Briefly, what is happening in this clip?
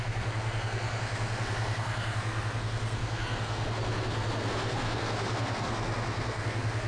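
Recorded ocean waves.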